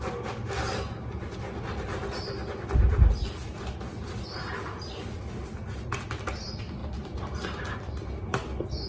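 Shaving brush working lather over the face and stubble, a soft wet brushing and squishing. There is a dull low thump about two and a half seconds in and faint bird chirps now and then.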